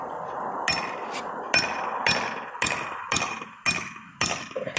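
Back of a hatchet hammering a metal trap stake into the mud: about eight sharp, ringing blows, roughly two a second, starting about a second in.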